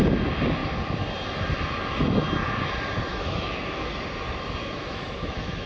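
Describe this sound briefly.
Boeing 777-300ER's twin General Electric GE90-115B turbofans running at taxi power.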